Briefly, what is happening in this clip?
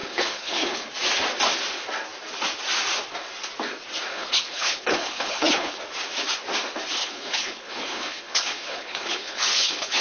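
Hands and forearms slapping and brushing against each other in wing chun chi sao (sticky hands) sparring.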